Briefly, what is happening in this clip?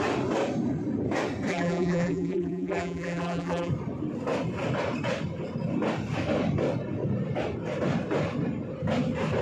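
Passenger train heard from on board, running with a continuous, irregular metallic clatter and rattle of wheels and coach, the sound of crossing a river bridge.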